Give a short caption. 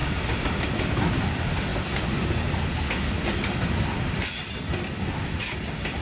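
Freight train of coal hopper wagons rolling steadily past at close range: a continuous rumble with the wheels clicking over the rail joints.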